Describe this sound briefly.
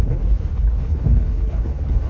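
Car driving on a gravel dirt road, heard from inside the cabin: a steady low rumble of tyres and engine, with scattered sharp ticks and knocks.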